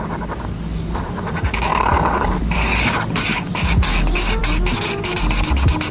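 Felt-tip marker rubbing on paper as a shape is coloured in. Faint at first, then about two and a half seconds in it turns to quick back-and-forth scratchy strokes.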